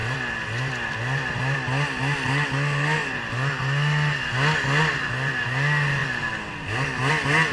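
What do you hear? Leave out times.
Ski-Doo 800 E-TEC two-stroke snowmobile engine with an MBRP exhaust, its revs rising and falling over and over as the throttle is eased on and off.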